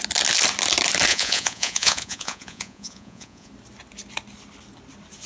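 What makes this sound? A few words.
booster pack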